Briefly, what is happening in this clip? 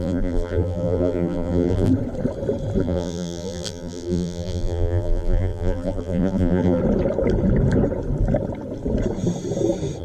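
Scuba diver breathing through a regulator, heard underwater.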